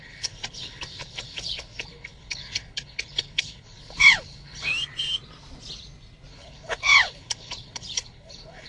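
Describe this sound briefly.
Alexandrine parakeets calling in short, shrill chirps and squawks.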